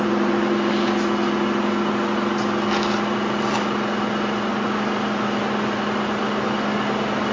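Steady low hum with an even hiss: background room tone, with a few faint light clicks between about a half and three and a half seconds in.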